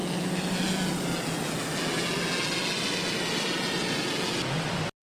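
Swellpro FD2 Fisherman Max fishing drone's propellers whirring in a loud, steady buzz as it flies carrying a bait on a line; the sound cuts off suddenly near the end.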